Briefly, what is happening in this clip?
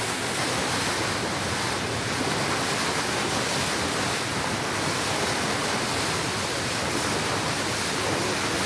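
Steady rush of sea water churned along a moving ship's hull, with wind buffeting the microphone.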